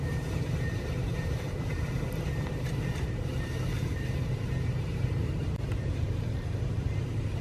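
Steady low rumble of a train running, with a thin, high-pitched squeal through the first half.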